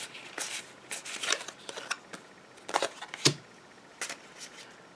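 Pokémon trading cards being flipped through and laid down: a scatter of soft flicks and rustles of card stock.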